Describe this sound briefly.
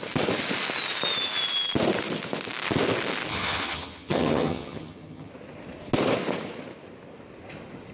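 Aerial fireworks firing in quick succession: launches and bursts with dense crackling and several falling whistles during the first two-thirds.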